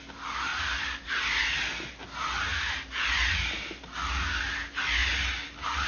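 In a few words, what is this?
lint roller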